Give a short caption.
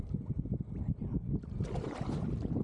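Water splashing as a hooked tuna thrashes at the surface against the boat's hull, over a steady low rumble of wind on the microphone.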